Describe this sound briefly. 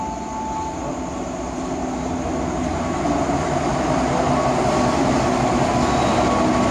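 A diesel locomotive hauling a passenger train approaches and runs past.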